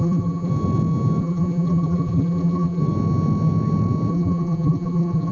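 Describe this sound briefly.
Jet airliner cabin noise in flight: a steady low rumble of the engines and airflow, with a constant high whine over it.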